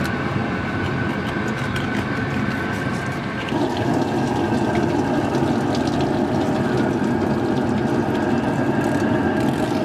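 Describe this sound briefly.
Water running steadily at a fish-cleaning table while salmon are filleted, with a few faint clicks.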